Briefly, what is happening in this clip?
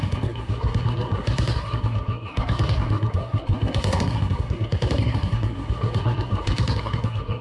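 Royal Enfield single-cylinder motorcycle engine running, its exhaust beating in a fast, even thump. The level swells and eases a few times as the bike is ridden.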